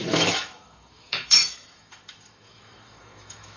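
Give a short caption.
Stainless steel bowl and utensil being handled on a wooden table.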